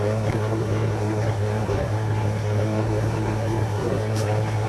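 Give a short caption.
Porsche 911 GT3 RS flat-six engine idling steadily with the car at a standstill, heard from inside the cabin.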